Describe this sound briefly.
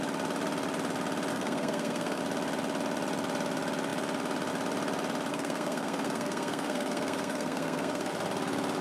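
Motor-driven meat grinder running steadily with an even hum as raw meat is pushed by hand into its hopper and mincing.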